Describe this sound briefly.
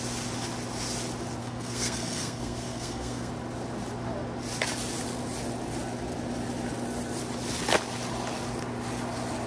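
Busy grocery-store background: a steady low electrical hum under indistinct voices, with a few sharp clicks and crinkles as a plastic bag is handled.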